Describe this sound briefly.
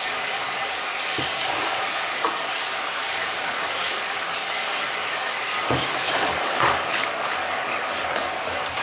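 Water running from a hose into an aeroponic tower garden's reservoir.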